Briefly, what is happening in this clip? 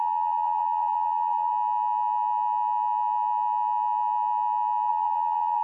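Emergency Alert System alert tones.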